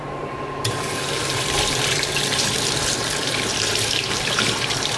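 Bathroom sink tap turned on about half a second in, water running and splashing over a hand and into the basin.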